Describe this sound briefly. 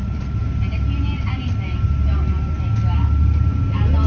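Airliner cabin noise on the ground.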